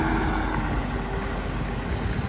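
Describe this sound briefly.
Large diesel buses passing along a highway, engine and tyre noise swelling as each comes close and fading as it moves away.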